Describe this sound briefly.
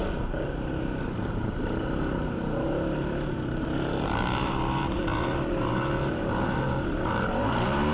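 Sport ATV engine running under throttle on a dirt trail, its pitch rising and falling as the throttle is worked.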